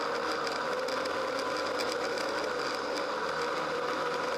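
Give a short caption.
Snowmobile running steadily along a trail, its engine and running gear heard from on board at a constant pace.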